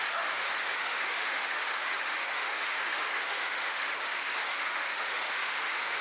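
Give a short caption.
Audience applauding: a few scattered claps.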